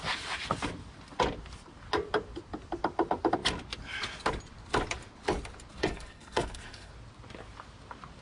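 Irregular metal clicks and knocks as a new AC compressor clutch pulley is worked by hand onto the compressor's front housing. The loudest are five sharp taps about half a second apart in the second half, followed by quieter handling.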